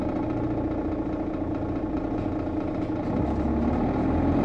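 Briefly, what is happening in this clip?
Diesel engine of a Mercedes-Benz O530G Citaro articulated bus pulling under load.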